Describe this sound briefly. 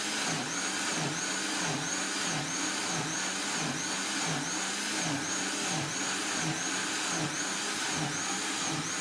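Electric countertop blender running, blending pineapple.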